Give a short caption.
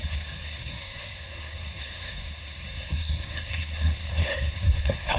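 Forest ambience.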